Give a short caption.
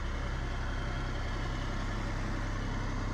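Massey Ferguson 254S tractor's diesel engine running steadily, heard close up.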